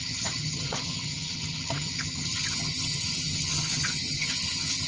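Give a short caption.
Close-up eating sounds: scattered soft clicks of fingers tearing roti on a steel plate and chewing.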